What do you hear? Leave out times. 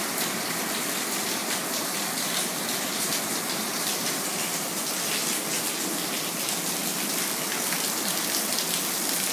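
Rain falling steadily, a continuous even hiss flecked with the small ticks of individual drops.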